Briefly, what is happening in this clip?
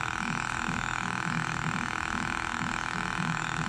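A 3D printer with a PET flake extruder running a print: a steady whir, with a low motor hum underneath that keeps changing as the print head moves.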